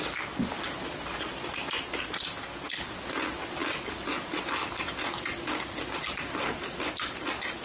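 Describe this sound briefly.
Two people eating noodle soup.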